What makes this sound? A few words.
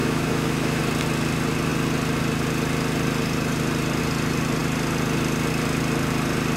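mechanical hum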